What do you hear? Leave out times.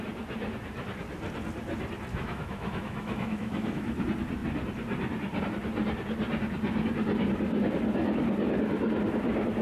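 Steam locomotive hauling a passenger train.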